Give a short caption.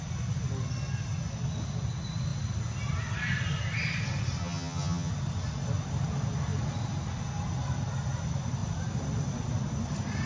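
Outdoor ambience: a steady low rumble under a continuous high, thin insect drone.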